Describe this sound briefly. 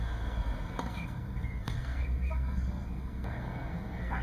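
Tennis ball being hit back and forth in rallies.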